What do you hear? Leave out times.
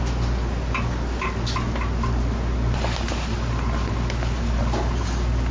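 Steady low hum of kitchen machinery, with scattered light clicks and clatter of bowls and utensils.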